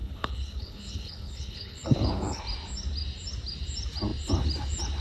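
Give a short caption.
Outdoor birdsong.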